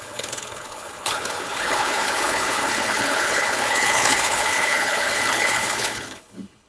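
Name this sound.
hand mixer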